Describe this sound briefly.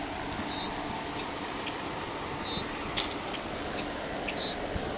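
Outdoor field ambience: a steady high-pitched insect buzz.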